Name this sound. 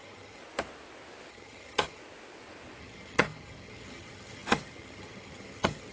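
chopping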